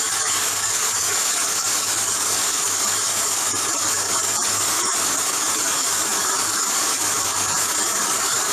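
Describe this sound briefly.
A fidget spinner driven by a compressed-air jet.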